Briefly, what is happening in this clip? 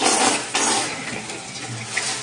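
Close eating sounds of two people biting and gnawing stewed beef ribs held in their hands: irregular wet chewing and biting, with scattered sharp clicks.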